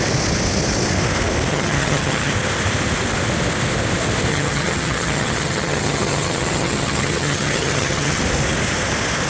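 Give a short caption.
Storm surf breaking over a rocky shore: a loud, steady rushing of crashing waves and churning foam, with a rumble in the low end that suggests strong wind on the microphone.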